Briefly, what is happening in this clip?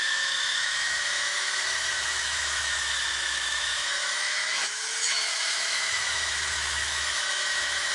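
Electric drill running steadily under load, boring out a rivet in a stroller chassis joint.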